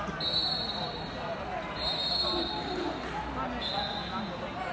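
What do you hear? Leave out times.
Referee whistles blowing in a busy wrestling hall.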